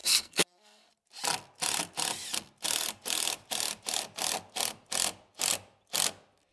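Makita 18V cordless impact driver hammering a long GRK structural screw through a door hinge into the jamb and framing, in pulses about three a second. It starts about a second in, stops briefly, then resumes louder near the end as the screw draws the hinge-side jamb back tight.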